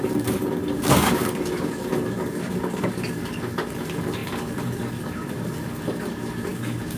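A few knife cuts and knocks on a plastic cutting board as a bunch of pechay (bok choy) is chopped, the clearest about a second in, over a steady low hum and hiss.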